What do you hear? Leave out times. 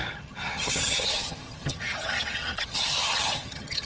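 A person breathing in and out sharply and noisily through the mouth in short hissing gasps, reacting to the burn of very spicy tteokbokki.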